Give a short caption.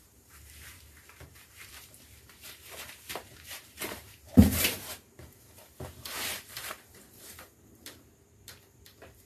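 Plastic wrapping rustling, crinkling and tearing in irregular bursts as wrapped engine parts are pulled out of a styrofoam box and unwrapped.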